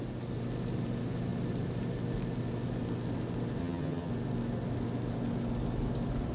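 A steady low hum from a kitchen appliance motor running, even and unchanging throughout.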